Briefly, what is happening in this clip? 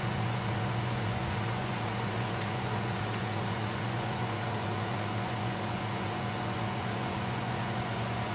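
Steady mechanical hum of a running motor, holding several even tones, with a few light knocks.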